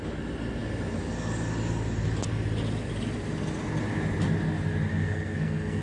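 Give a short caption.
Steady low engine hum that slowly grows louder.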